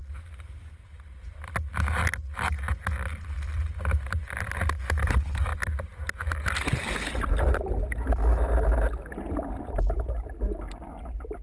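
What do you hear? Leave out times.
Windsurfing rig on the water: wind buffeting the microphone and water rushing and slapping around the board and sail.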